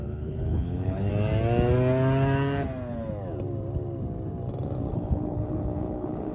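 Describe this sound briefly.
Motorcycle engine running as the bike rides along.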